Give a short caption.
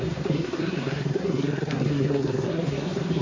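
A small engine running steadily at idle, with an even, rapid pulsing, the kind of sound a motorcycle idling makes. A few faint clicks sit over it.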